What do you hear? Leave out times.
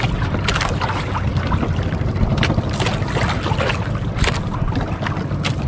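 A small fishing boat's engine running steadily, with water splashing against the hull at irregular moments.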